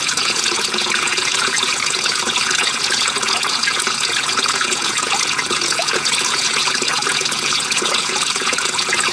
gurgling water in the mountains
gurgling water river in the mountains
air, gemericik, gurgle, mountain, river, water